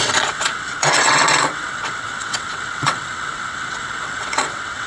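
Small hard plastic clicks and rattles from a 3D-printed ratchet and its spring pawls being pushed into and turned inside a plastic gear: a short clatter at the start, a longer rattling burst about a second in, then two single clicks.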